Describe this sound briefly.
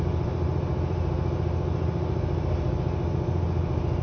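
Transbus Trident double-decker bus engine and drivetrain heard from inside the lower deck while under way: a loud, steady low drone with whining tones.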